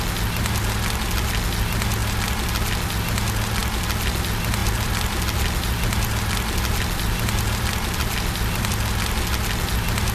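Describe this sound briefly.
Steady rain falling, an even hiss of many drops with a strong low rumble underneath, unchanging throughout.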